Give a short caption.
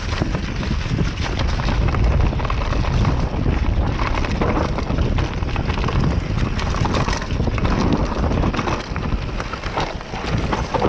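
Wind buffeting the action camera's microphone as a YT Capra mountain bike descends a dirt and leaf-strewn forest trail, with steady tyre roar and a constant rattle and clatter of the bike over roots and bumps.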